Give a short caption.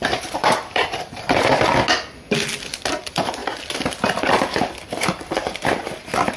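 Crinkling of a small clear plastic bag of mounting screws being handled and opened, with some handling of the cardboard box.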